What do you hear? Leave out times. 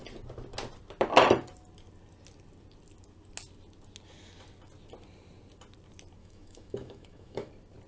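Raw chicken wings being handled and cut through at the joint with a large kitchen knife on a wooden cutting board: soft wet handling of the meat and scattered knocks of the knife on the board.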